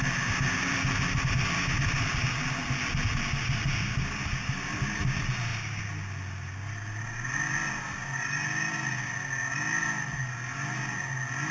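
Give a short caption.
Snowmobile engine running under way.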